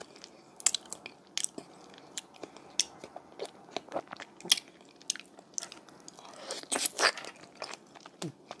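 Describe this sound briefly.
Eating sounds of a strawberry mochi, a soft rice cake around a fresh strawberry: bites and chewing with many quick, irregular wet mouth clicks.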